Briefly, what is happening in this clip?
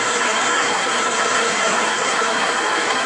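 Centre lathe running steadily, its spinning chuck and headstock gearing giving a continuous hum of several steady tones, while a metal workpiece is turned.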